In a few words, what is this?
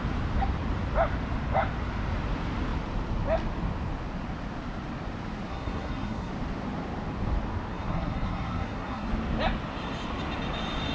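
dog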